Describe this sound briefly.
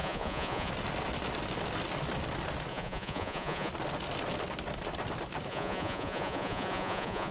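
Heavy rain pouring down on a car during a thunderstorm.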